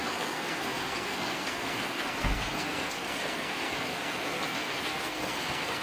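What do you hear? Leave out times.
Chicken pieces deep-frying in hot oil in a large wok over a wood fire, giving a steady sizzle.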